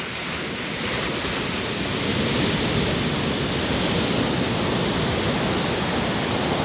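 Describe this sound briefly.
Ocean surf breaking on a sandy beach.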